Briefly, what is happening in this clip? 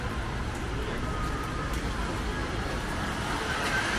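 City street ambience: steady traffic noise with passers-by talking.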